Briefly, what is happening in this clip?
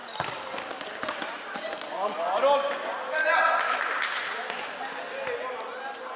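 Futsal game in a sports hall: the ball is kicked and bounces on the hall floor again and again, among loud, indistinct shouts from players and spectators that come in bursts several times.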